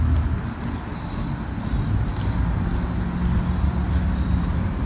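Steady high-pitched chirring of crickets, over a low rumble and a few soft footsteps on concrete.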